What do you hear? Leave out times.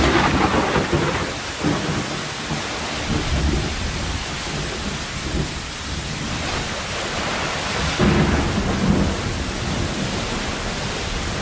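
Heavy rain falling steadily.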